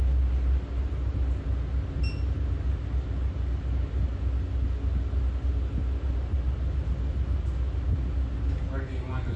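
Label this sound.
boat engine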